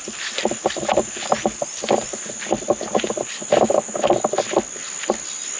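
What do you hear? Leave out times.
Brush and undergrowth being cut back by hand to clear a field plot: irregular cutting strokes with snapping and rustling of vegetation. A steady high insect drone runs underneath.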